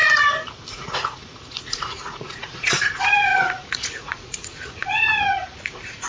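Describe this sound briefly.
Cat chewing and lapping wet food from a metal bowl.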